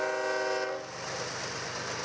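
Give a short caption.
Three Norfolk Southern GE diesel freight locomotives working hard under power as they approach, their engine rumble slowly growing louder.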